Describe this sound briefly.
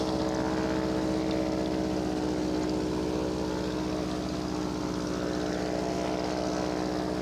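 Motorboat engine running with a steady, even drone, slowly fading.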